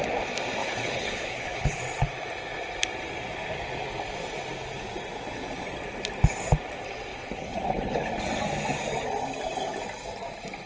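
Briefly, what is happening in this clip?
Scuba regulator breathing heard underwater.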